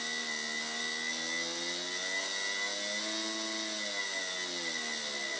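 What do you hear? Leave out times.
Low-impedance fuel injector on a test bench, pulsed by a function generator through a VersaFueler injector driver, buzzing at its firing rate.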